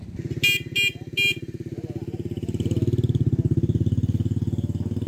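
A motorbike engine running close by, its fast even pulse starting about half a second in and growing louder toward the middle. Three short horn beeps sound over it early on.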